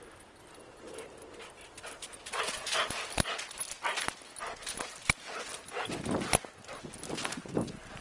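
Footsteps crunching in snow close to the microphone, starting about two and a half seconds in, with a few sharp clicks. A golden retriever whimpers among the steps near the end.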